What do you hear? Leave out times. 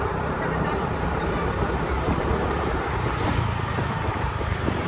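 Motorcycle engines running while riding through a street, with steady road and wind noise throughout.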